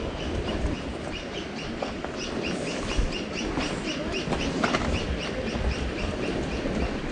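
A bird calling in a fast, even series of short, high chirps, about four a second, that goes on with little break.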